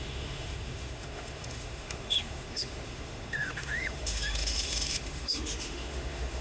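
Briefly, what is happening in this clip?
Young budgerigars chirping in short, scattered calls, some sliding in pitch.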